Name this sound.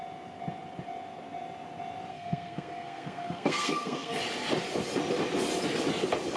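railway crossing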